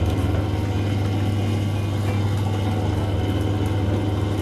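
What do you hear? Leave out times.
Electric sugarcane juice press (trapiche) running steadily with a constant low motor hum as sugarcane stalks are fed through its rollers, with scattered clicks of cane being crushed.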